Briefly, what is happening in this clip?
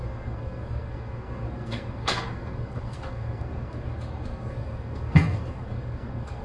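Scattered metal clunks and knocks from hand work on a Massey Ferguson 85 tractor's rear housing, about five in all.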